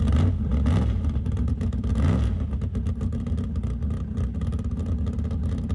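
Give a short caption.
The small-block Chevy V8 of an 87 GMC Jimmy running at low speed with a fast, even pulse while the truck is driven up onto a car trailer.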